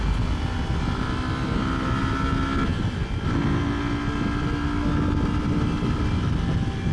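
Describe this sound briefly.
Motorcycle engine running at speed, with heavy wind rumble on the onboard camera's microphone.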